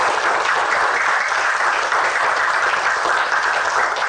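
Audience applauding steadily, stopping suddenly near the end.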